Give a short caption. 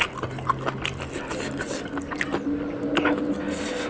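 Close-miked chewing of chicken curry and rice: wet lip smacks and sharp mouth clicks coming irregularly.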